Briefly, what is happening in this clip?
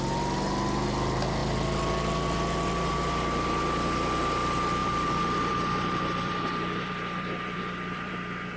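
Natural-gas Generac home standby generator engine cranking briefly, catching and running steadily in exercise mode with no load. It sounds smooth, with none of the under-load stumble from fuel starvation.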